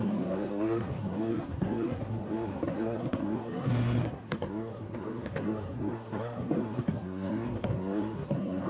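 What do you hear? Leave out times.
Nissan Skyline R32 GT-R's twin-turbo straight-six idling.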